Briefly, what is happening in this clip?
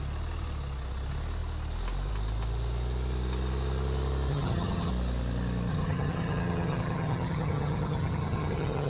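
Ram 5500 wrecker's engine running and revving up and down as the truck turns around in snow.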